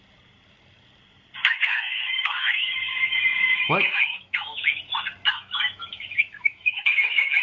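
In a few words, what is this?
phone speaker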